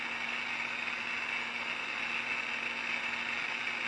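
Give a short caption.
Holmer Terra Variant 600 self-propelled slurry applicator heard from inside its cab: the engine and drivetrain running at a steady speed, an even drone with a constant low hum under it.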